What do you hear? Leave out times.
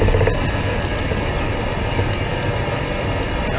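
Steady low rumble of a small, slow-moving vehicle rolling along a concrete sidewalk, heard from a camera mounted on it, with a few brief knocks over bumps.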